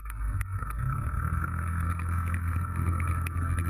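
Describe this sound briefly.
Yamaha Rhino 660's single-cylinder four-stroke engine running hard as the side-by-side drives on snow.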